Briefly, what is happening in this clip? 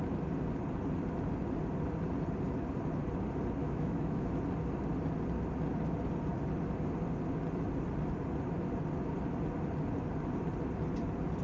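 Jet airliner cabin noise in flight: a steady drone of engines and rushing air, with a faint hum at a few fixed pitches, heard from inside the cabin.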